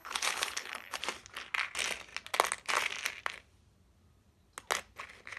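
A pile of buttons clicking and clattering as a hand stirs through them: a dense rattle for about three and a half seconds, then a pause and a few single clicks near the end.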